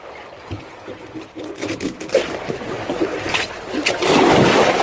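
A few light knocks and clicks as rope is handled on the boat, then about four seconds in a louder splash and rush of water as a person steps off the boat into the shallow river, with water sloshing on after.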